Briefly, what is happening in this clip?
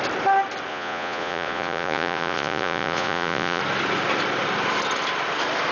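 Steady noise of vehicles and machinery in an industrial yard.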